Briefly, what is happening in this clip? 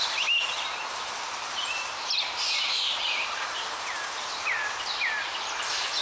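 Birds chirping in the background: scattered short high calls and a few downward-sliding chirps over a steady hiss.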